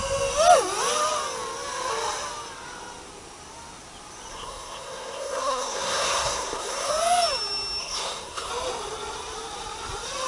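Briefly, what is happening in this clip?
Small quadcopter's 2400kv brushless motors and propellers whining, the pitch sweeping up at lift-off and rising and falling with the throttle. The whine fades as the quad flies away.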